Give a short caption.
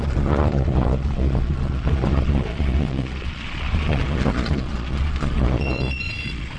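Wind buffeting the microphone on a moving e-mountain bike, a heavy low rumble with scattered knocks and rattles from the ride.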